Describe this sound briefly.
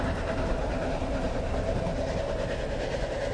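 Steam train passing.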